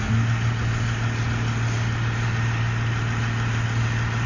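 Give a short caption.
Heavy diesel engines of a mining excavator and haul truck running steadily with a deep hum.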